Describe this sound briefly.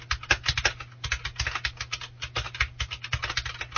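Typing on a Royal Kludge RK100 Pro, a CNC-aluminium-cased 96% mechanical keyboard with stock Gateron Brown tactile switches, PBT keycaps and no internal dampening, a build the reviewer finds pingy.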